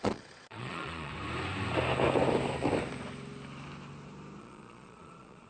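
A sharp thump, then a car engine speeds up as the car pulls away, growing loud and then fading into the distance.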